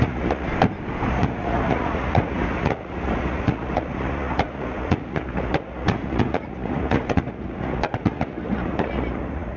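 Aerial fireworks bursting overhead: a rapid, irregular string of sharp bangs and crackles that thins out and stops shortly before the end.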